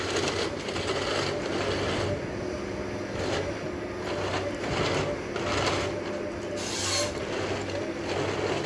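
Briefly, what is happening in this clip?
Tracked forestry harvester processing a stem: its engine and hydraulics hold a steady drone with continuous clattering as the head strips the branches, broken by about five short, sharp bursts as the head's saw cuts through the log.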